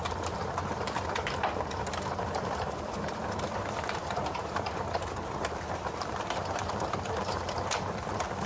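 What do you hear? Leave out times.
Fire crackling: a steady hiss full of small irregular crackles, with a few louder pops scattered through.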